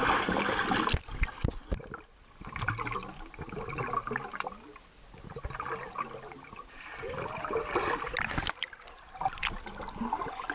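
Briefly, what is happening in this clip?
Pool water heard through a GoPro in its waterproof housing, mostly underwater: muffled gurgling, bubbles and irregular splashing surges with sharp knocks as children swim and dive around it.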